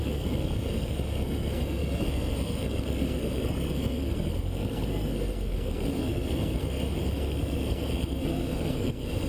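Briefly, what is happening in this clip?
Citabria light aircraft's piston engine and propeller running steadily, heard from inside the cockpit.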